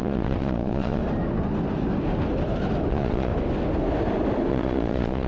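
Kumba, a steel looping roller coaster, rumbling along its track at speed, with heavy wind buffeting the ride camera's microphone.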